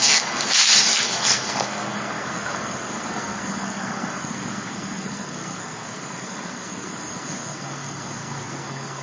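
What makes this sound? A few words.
footsteps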